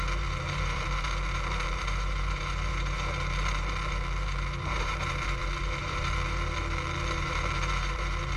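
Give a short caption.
Motorboat engine running steadily under way: a constant loud drone with steady tones, mixed with the rush of water along the hull.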